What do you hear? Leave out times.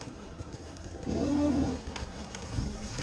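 Two-stroke dirt bike engine, a Beta 300 RR, revving in uneven surges and easing off again, with a few sharp knocks along the way.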